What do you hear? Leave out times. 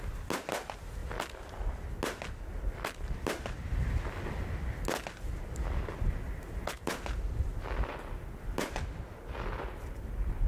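Fireworks going off.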